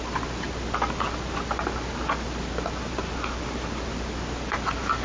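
Irregular small clicks and taps of .380 ACP cartridges and their ammunition box being handled, with a quick cluster of clicks about four and a half seconds in.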